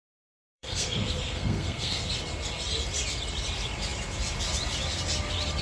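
Silent for the first second, then many small caged birds chirping together in a dense, overlapping chatter over a low background rumble.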